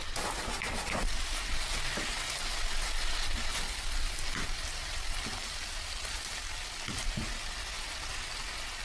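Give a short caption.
Pan of milkfish paksiw cooking in its vinegar-and-water broth with a spoonful of oil: a steady sizzle with scattered crackling pops as it simmers until the fish is done.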